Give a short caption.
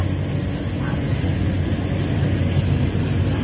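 Rice combine harvester running steadily as it cuts, with a low engine drone.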